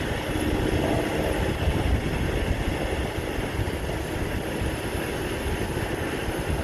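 Heavy truck moving slowly with a steady low rumble of engine and tyres.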